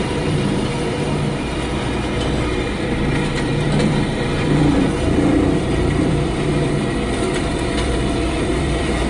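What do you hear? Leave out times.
Metal-cutting band saw running through metal stock.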